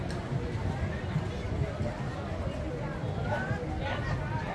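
Hubbub of many people talking at once around an outdoor bar, with a steady low rumble underneath.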